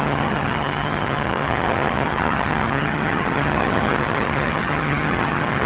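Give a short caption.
Steady outdoor rush of storm wind mixed with distant engine and traffic noise.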